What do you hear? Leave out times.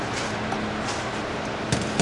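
A few light clinks of metal kitchenware, a small pot and spoon against a blender jar, as starchy cooking water is added.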